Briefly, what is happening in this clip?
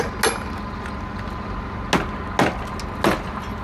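A steel hammer striking a chisel wedged into an old wooden rafter tail, about a dozen sharp blows spaced irregularly, working the rotted section loose.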